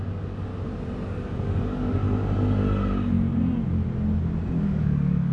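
A road vehicle's engine running close by on the street, its low steady note growing louder about one and a half seconds in.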